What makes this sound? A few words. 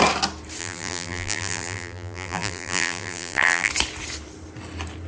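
card pack wrapper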